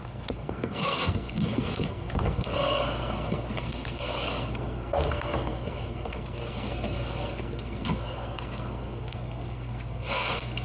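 A man breathing heavily after spinning a hand drill, several loud breaths a second or two apart, the last one near the end. A few light clicks and one sharper knock about five seconds in.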